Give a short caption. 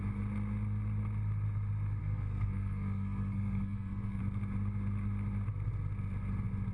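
Motor vehicle engine and road noise, a steady low drone whose pitch shifts a couple of times as the engine speed changes.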